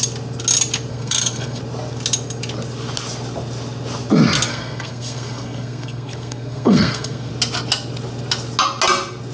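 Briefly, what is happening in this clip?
Socket ratchet (13 mm socket) snugging up exhaust bracket bolts: a few clinks.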